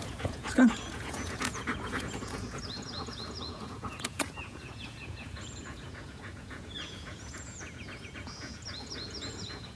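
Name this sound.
dog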